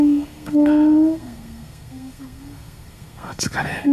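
A woman's soft, close-up 'mm' hums from a Japanese ASMR sleep-call recording: about five short hums at a steady pitch, the later ones fainter and one dipping lower, then a breathy, whispery sound near the end.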